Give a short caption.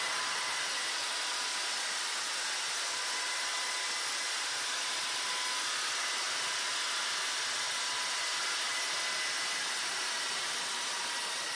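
Engine-generator set of a biomass gasifier power unit running steadily: a loud, even engine noise with a steady high whine over it.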